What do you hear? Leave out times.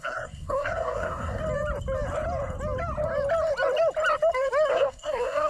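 A pack of beagles baying and yelping as they run a rabbit, several dogs calling at once.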